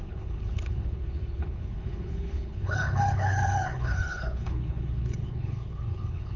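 A rooster crows once, about three seconds in, a pitched call lasting a little under two seconds, over a steady low background rumble.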